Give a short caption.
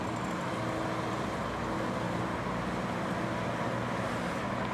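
Madvac 101-D sidewalk litter vacuum running, its engine and suction fan giving a loud, steady drone with a constant hum.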